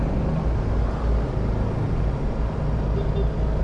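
Honda CRF300 Rally's single-cylinder engine running steadily while riding along a street, heard from the bike's own microphone as a dense, even rumble mixed with road and traffic noise.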